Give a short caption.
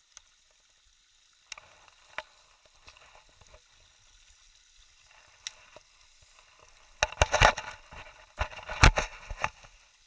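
Camera handling noise and footsteps while walking: scattered faint scuffs and ticks.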